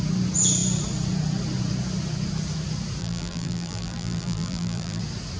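Steady low engine rumble, like a motor vehicle running nearby, with one short high chirp about half a second in.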